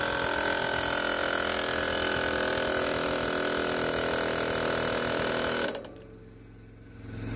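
Pneumatic air hammer pounding rapidly on a garden tractor's seized front steering spindle, driving it down out of the axle. The hammering stops abruptly about five and a half seconds in, leaving a low steady hum.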